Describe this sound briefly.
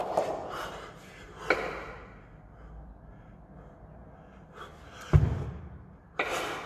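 Two 24 kg kettlebells worked through a long cycle.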